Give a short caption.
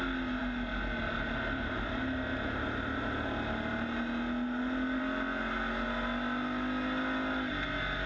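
Pro truck race engine of a Dodge Ram race truck, heard from inside the cab at racing speed.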